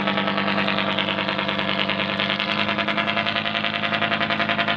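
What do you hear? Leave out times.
Simulated ship diesel engine sound: a steady, low engine drone with a strong hum.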